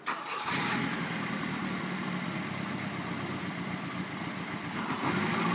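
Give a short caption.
Volvo Penta AQ151 four-cylinder petrol boat engine, heard close up in its engine bay.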